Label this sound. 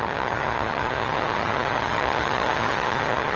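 jet airliner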